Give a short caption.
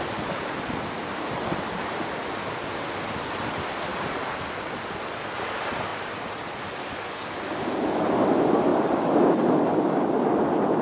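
Ocean surf washing onto a beach, a steady rushing that fades in from silence.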